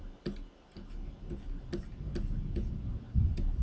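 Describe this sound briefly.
Plastic stylus nib tapping and stroking on a Wacom Cintiq pen display.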